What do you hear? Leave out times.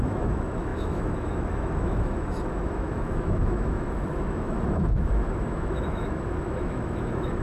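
Car road and engine noise heard from inside the cabin: a steady low rumble of tyres and engine.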